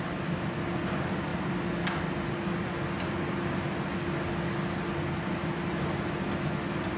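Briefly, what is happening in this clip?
Steady fan hum of a kitchen range hood running, with a constant tone in it. A few light clicks over it.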